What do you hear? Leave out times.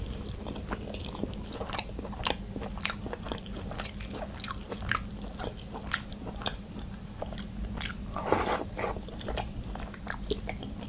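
Close-miked chewing of curry and rice eaten by hand, full of short wet mouth clicks, with fingers working the rice and curry on the plate; a low steady hum sits underneath.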